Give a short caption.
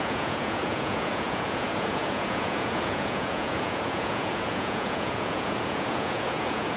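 Heavy rain falling steadily, an even, unbroken hiss that holds the same level throughout.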